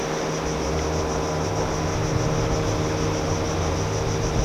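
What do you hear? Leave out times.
A steady, distant engine drone holding one even pitch, over a background hiss.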